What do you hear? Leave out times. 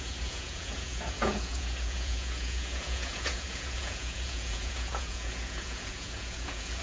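Pork fat back and shredded cabbage sizzling steadily in a skillet, with a few sharp knocks scattered through as the cabbage is added and handled.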